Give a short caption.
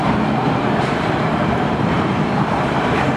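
MBTA Red Line subway train entering the station on a sharp curve.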